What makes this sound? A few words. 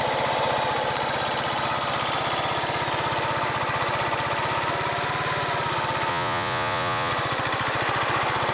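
motorcycle engine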